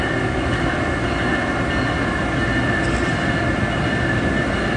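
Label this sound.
train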